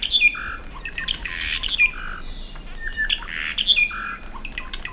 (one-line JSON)
{"title": "Hosmer Grove, Haleakala NP, Maui", "date": "2011-12-02 10:30:00", "description": "Apapane (bird endemic to Hawaii) singing in tops of trees.", "latitude": "20.77", "longitude": "-156.24", "altitude": "2045", "timezone": "Pacific/Honolulu"}